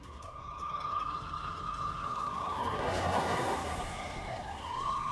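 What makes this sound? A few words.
siren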